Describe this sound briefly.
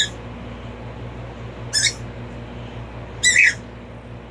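A cat meowing.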